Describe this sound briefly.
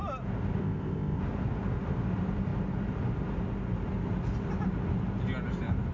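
Steady road and engine noise heard from inside a car's cabin while driving at highway speed, mostly a low, even hum.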